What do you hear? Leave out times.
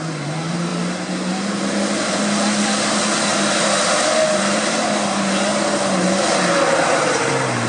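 Nissan Patrol GR's engine revving hard under load as the off-roader climbs through deep mud.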